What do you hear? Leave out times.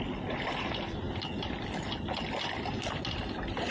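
Steady rumble of a small fishing boat at sea with water and wind noise, broken by scattered sharp clicks from the spinning reel and tackle as a fish is wound up to the boat's side.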